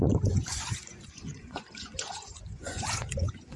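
Seawater dripping and trickling off a wet gill net as it is hauled out of the sea over the side of a small boat, with a loud burst of handling noise near the start.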